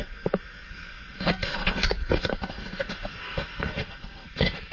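Irregular knocks, clicks and rattles of gear on an inflatable paddleboard as it is moved across the sand, over a steady low rumble.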